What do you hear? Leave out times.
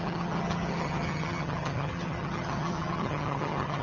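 Datsun 280ZX race car's 2.8-litre straight-six, loud, heard from inside the cabin under hard acceleration.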